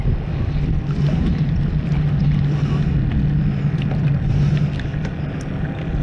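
Wind and water noise as a kayak moves slowly across choppy open water, with small splashes against the hull and a steady low hum underneath.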